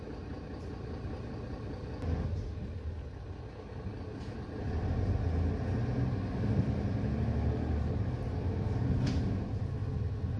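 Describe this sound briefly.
Mercedes-Benz Citaro bus heard from inside the saloon while driving.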